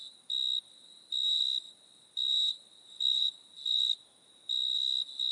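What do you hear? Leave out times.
A cricket chirping.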